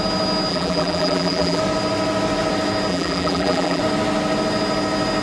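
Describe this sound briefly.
Helicopter turbine engine and rotor heard from inside the cabin: a steady drone with a constant high whine.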